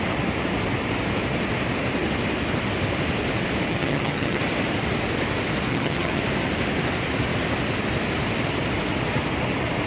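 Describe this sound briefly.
Water spilling over a cascade wall into a pool: a steady, even rush.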